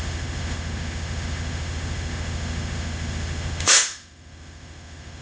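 A single shot from a Crosman Model 70 CO2 air rifle about four seconds in, one sharp crack, with a steady low hum underneath before it.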